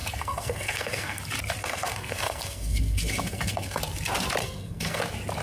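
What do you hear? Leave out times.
Lumps of dry cement crumbled by hand over a tub of water: gritty crackling with many small splashes and plops as crumbs and chunks drop into the water.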